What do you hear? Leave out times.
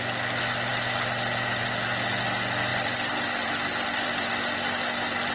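Billiard cue lathe motor starting up and running steadily with a hum, spinning the cue shaft.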